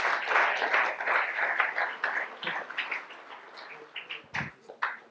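Audience applauding: dense clapping for about three seconds, then thinning to scattered claps and dying away.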